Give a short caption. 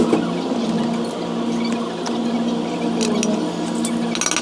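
Ratchet wrench ratcheting on a bolt of the scooter's engine cover.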